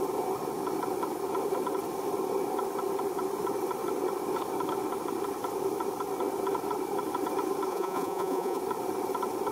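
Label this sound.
hum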